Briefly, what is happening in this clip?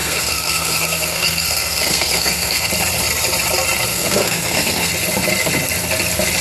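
Steady bubbling and rushing of water as a DIY venturi on a submersible aquarium pump streams air bubbles up through the tank water, with a faint low hum underneath.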